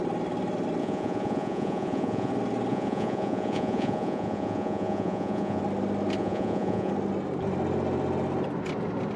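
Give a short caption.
Jeep's engine and drivetrain heard from inside the cab while being driven, running steadily, its engine note stepping up and down in pitch a few times.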